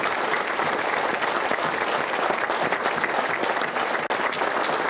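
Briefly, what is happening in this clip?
Spectators at a football ground applauding steadily and without a break: a minute's applause held as a memorial tribute.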